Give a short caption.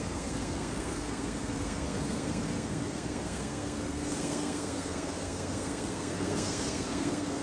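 Automatic tunnel car wash at work: Holz cloth wrap brushes, top brushes and side washers spinning and scrubbing a car under water spray, over a steady motor and pump hum.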